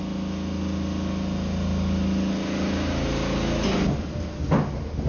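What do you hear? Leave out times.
Stockholm Metro C6 train standing at a station with its equipment humming steadily.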